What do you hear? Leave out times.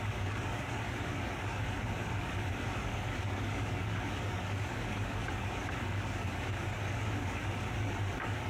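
A few light clinks of a metal spoon against a ceramic bowl.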